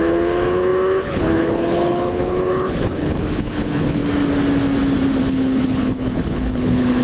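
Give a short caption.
Inline-four engine of a 2003 Kawasaki ZX-6R 636 motorcycle running steadily at cruising speed.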